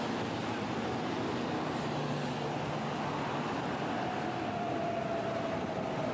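Steady running noise of a moving vehicle, with a faint whine that slowly drops in pitch over the last few seconds.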